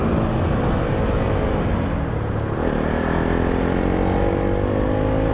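Motorcycle engine under way, easing off for the first couple of seconds, then pulling steadily with its pitch slowly rising. Wind rushes over the helmet-mounted microphone.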